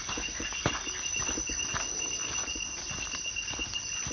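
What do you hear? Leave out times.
Forest insects calling: one steady high shrill note and a lower, rapidly pulsing trill. Scattered footsteps crunch on the leaf-littered dirt trail.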